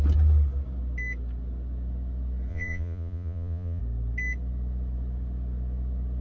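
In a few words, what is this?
car engine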